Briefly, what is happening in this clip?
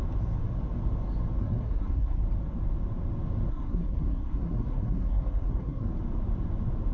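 A car being driven: steady, unbroken road and engine noise that is heaviest in the low end, a constant low rumble.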